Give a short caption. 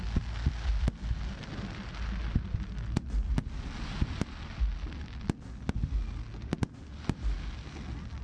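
Aerial fireworks display: shells bursting in quick succession.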